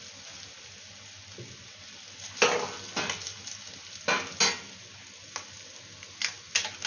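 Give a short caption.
Oil sizzling steadily in an iron kadhai with fried garlic and green chillies.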